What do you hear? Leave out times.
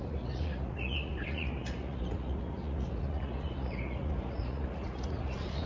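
Small birds chirping now and then, short high chirps scattered over a steady low outdoor background noise.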